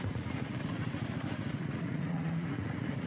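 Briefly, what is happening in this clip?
Motorcycle engine running steadily at low speed in city traffic.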